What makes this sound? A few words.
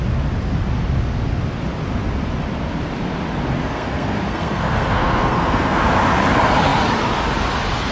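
car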